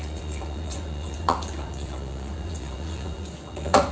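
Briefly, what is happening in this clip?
A metal fork stirring thick, wet flour-and-water batter in a ceramic bowl, with a few sharp clinks of the fork against the bowl.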